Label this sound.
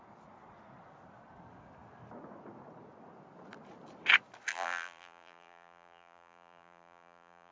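outdoor ambience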